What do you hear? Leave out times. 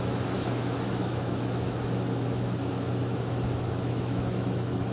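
Cabin noise inside a rubber-tyred NM-79 metro train running through a tunnel: a steady, even drone with a strong low hum.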